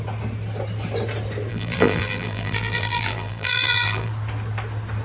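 Goats bleating: a faint bleat about a second in, then two clearer bleats around two and a half and three and a half seconds in, the second the loudest. A short knock sounds just before them, and a steady low hum runs underneath.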